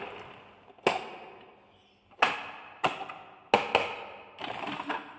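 Sharp knocks and clatters of a hollow plastic toy dump truck being handled, about six strikes roughly a second apart, each ringing out briefly.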